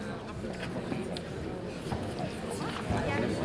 Düsseldorf, theatre, small house - düsseldorf, theatre, small house
Inside the small house of the Düseldorf Schauspielhaus theatre. The sound of the audience waiting for the play to begin. At the end the sound of the third theatre gong and the closing of the doors.
soundmap nrw - social ambiences and topographic field recordings